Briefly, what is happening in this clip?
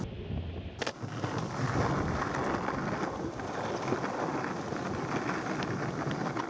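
Skateboard wheels rolling over rough concrete pavement: a loud, steady rumble.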